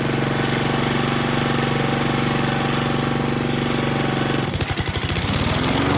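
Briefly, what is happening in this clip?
Walk-behind push lawn mower's small engine running steadily.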